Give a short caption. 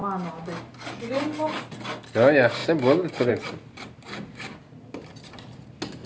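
Hands working silk threads on a wooden handloom: repeated rubbing and scraping with light clicks.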